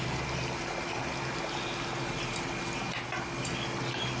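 Thick masala gravy bubbling in a nonstick pan as paneer cubes are tipped in, over a steady low hum. A few light clicks of a utensil against the pan come about three to four seconds in.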